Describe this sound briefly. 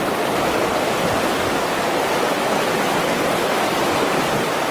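River rapids rushing over rocks: a loud, steady rush of whitewater that does not change.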